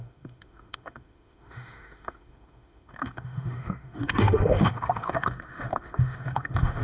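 Muffled underwater ticks and clicks, then water splashing and sloshing over the microphone as the diver breaks the surface about two and a half seconds in, with many sharp knocks and clicks, loudest just after surfacing.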